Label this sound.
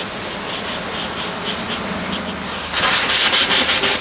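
rubbing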